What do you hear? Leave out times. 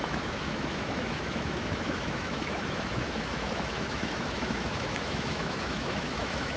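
Creek water flowing and rushing steadily, with a few faint clicks.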